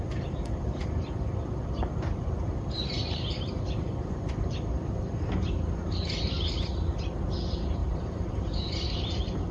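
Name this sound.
bird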